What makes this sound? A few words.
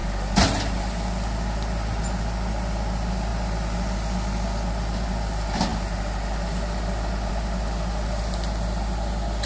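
backhoe loader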